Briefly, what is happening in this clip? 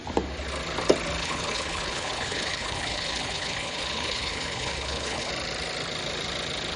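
Volkswagen Jetta's 1.4-litre turbocharged four-cylinder idling steadily, louder while the hood is open.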